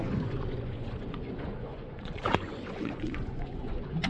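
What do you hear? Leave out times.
Boat riding on the open sea.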